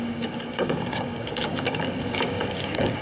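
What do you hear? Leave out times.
A plastic fishing bobber and lighters clicking and rattling against each other and the sides of a snuff can as they are pressed into it: scattered light clicks, a few sharper ones spread through.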